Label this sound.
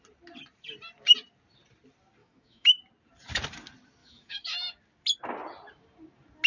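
parrot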